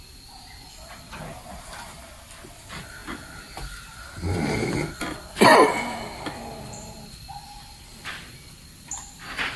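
A rough, breathy noise about four seconds in, then a single sudden loud cough-like blast of breath right at the microphone, fading within half a second.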